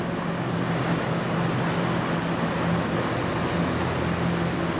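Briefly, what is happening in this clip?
Low, steady drone of a 142 m general cargo ship's engines passing close by, with the rush of water along its hull.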